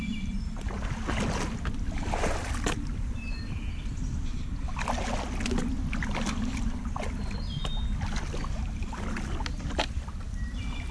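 Steady low rumble with irregular rustles and sharp cracks, and a few short high chirps.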